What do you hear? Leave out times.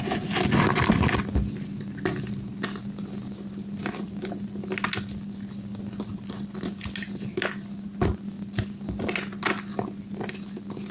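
Gym chalk balls crushed and crumbled by hand in a bowl of chalk powder: continuous small crunches and crackles.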